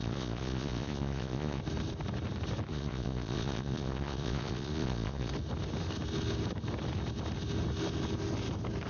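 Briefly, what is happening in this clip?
Tow boat's engine running steadily at speed, a constant hum under heavy wind buffeting on the microphone and the rush of the wake.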